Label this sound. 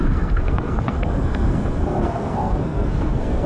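water sloshing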